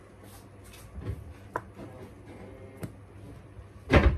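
Kitchen knife slicing through a block of luncheon meat and knocking on a plastic cutting board: a few scattered knocks, the loudest about four seconds in.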